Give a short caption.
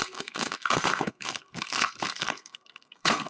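Foil trading-card pack wrapper crinkling and tearing as it is handled and ripped open by hand.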